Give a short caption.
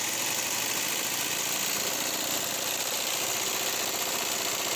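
Vigorelli Robot electric sewing machine.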